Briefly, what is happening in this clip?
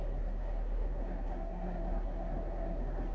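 DAB E.sybox pressure-booster pump running under test, with a steady hum.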